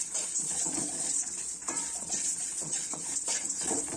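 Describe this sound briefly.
Steel spoon scraping and stirring grated coconut and whole spices as they dry-roast in an aluminium kadai, a steady run of small scrapes and clicks against the pan.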